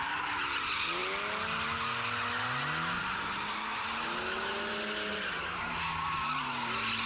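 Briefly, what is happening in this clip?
BMW E36 drift cars sliding around a concrete lot, their engines revving up and down again and again with tyres screeching continuously.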